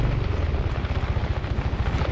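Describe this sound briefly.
Suzuki Burgman 400 scooter's single-cylinder engine running, a low steady pulsing under a loud hiss.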